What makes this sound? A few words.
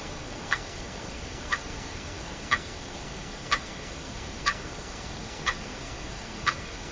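clock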